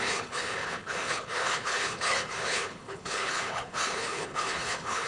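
Diamond-grit file rubbed back and forth across steel-topped guitar frets in short rasping strokes, about three a second. The frets above the 14th are being filed down to put a fall-away into the fingerboard's upper end.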